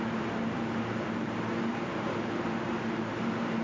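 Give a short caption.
New York City subway train standing at the platform: a steady, loud hum and hiss with a low drone, with no distinct knocks or clicks.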